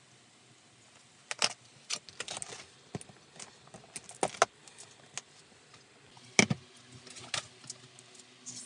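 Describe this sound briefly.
Hands handling small tools and a leather strap on a cutting mat: scattered sharp clicks and taps.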